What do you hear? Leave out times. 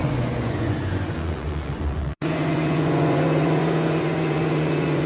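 2020 Shelby GT500's supercharged 5.2-litre V8 on a chassis dyno, in several edited-together clips. The revs wind down from a pull. After an abrupt cut the engine holds a steady speed.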